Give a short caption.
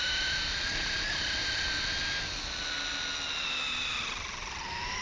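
Whine of an RC truck's brushless electric motor and geared drivetrain (Hobbywing 2200kv motor, 23/54 pinion and spur), heard from on board, rising and falling in pitch as the truck speeds up and slows.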